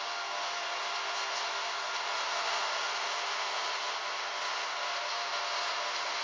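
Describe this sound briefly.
Sliced onions and green chillies sizzling steadily in hot oil in an aluminium pressure-cooker pot.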